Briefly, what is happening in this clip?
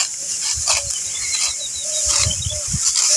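Wheat, still green and unripe, being cut by hand.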